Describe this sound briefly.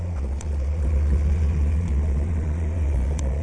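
Mercedes E 220 d All Terrain's four-cylinder diesel engine pulling the car slowly along a rough dirt track, its note rising and falling, with tyres crunching over dirt and stones.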